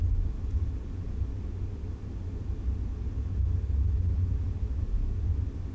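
A steady low rumble of background noise, with no speech and no distinct events.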